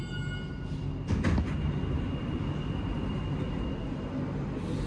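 Alstom NS-93 rubber-tyred metro train slowing to its stop at a station, heard from inside the car: a steady rumble with a thin electrical whine that fades away, and a sharp knock about one and a half seconds in. A hiss begins near the end.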